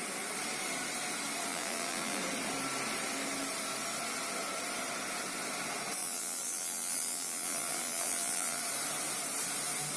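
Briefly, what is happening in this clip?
Paint spray guns hissing steadily as paint is sprayed onto a rail coach body.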